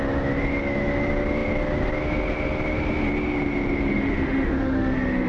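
Aprilia Tuono V4 Factory's 1100 cc V4 engine and exhaust pulling at a fairly steady engine speed that climbs gently, easing off a little about four and a half seconds in. It runs over a steady rush of noise.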